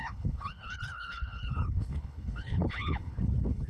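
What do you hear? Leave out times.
A young child's high-pitched wordless calls.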